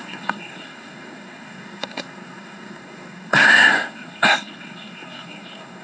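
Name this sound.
bird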